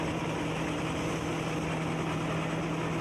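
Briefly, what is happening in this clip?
Combine harvester at work in a rice field: its 220 hp turbo diesel engine and machinery run steadily under load with a constant low hum.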